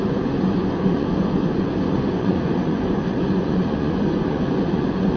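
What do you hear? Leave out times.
Propane forced-air heater running: its fan and burner make a steady, even rushing noise.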